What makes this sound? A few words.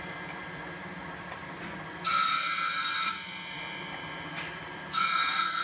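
circular saw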